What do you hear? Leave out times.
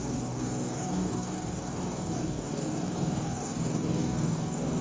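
Two-stroke backpack mist blower running steadily, its engine drone under a constant rush of air from the blower tube as it blows powder out.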